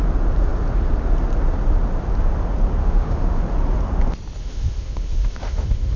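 Wind buffeting the camera's microphone outdoors: a steady low rumble that cuts off suddenly about four seconds in, leaving a few faint clicks.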